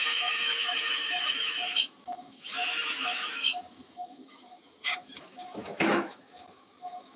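Powered orthopaedic drill driving a fixation pin into bone, running steadily with a high whine. It stops about two seconds in and runs again in a short burst about a second later. Scattered clicks and knocks of metal instruments follow, with a faint steady beep about two and a half times a second underneath.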